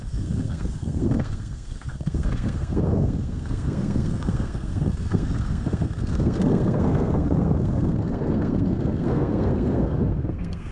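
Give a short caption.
Mountain bike ridden fast down a rough dirt and rock trail, heard from a camera on the bike or rider. Tyres run over dirt and stones, the bike knocks and rattles over bumps, and wind rumbles on the microphone.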